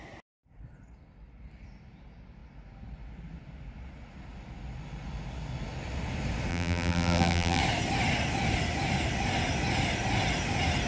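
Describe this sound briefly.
London Northwestern Class 350 electric multiple unit moving along the platform, its traction motors whining with a rising pitch over wheel and rail noise. After a sudden cut, an Avanti West Coast Class 390 Pendolino electric train approaches at speed, building to a loud rush of wheels and air as it passes.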